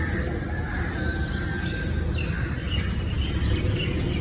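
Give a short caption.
Outdoor birds chirping in short, scattered calls.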